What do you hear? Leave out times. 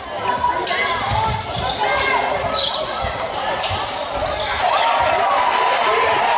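Basketball bouncing and dribbling on a hardwood gym floor, with sharp impacts throughout, over the steady chatter of a crowd in an echoing gymnasium.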